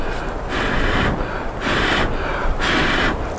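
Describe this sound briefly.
A person blowing on campfire embers to coax the fire up: about five short, hard breaths one after another. After them a soft steady hiss.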